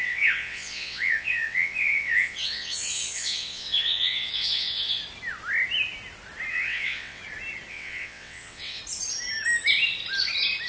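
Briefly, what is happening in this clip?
Several birds chirping and calling over one another: a busy stream of short, quick chirps that rise and fall in pitch, with brief lulls.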